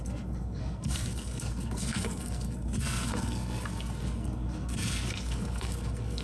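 Wooden spatula stirring and folding a creamy Russian salad of chopped fruit, vegetables and noodles in mayonnaise dressing in a glass bowl: steady wet mixing sounds with a few sharp knocks of the spatula against the bowl.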